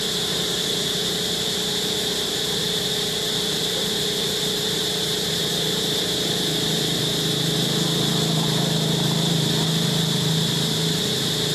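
Steady background hiss with a low engine hum that grows louder over several seconds past the middle and then eases off.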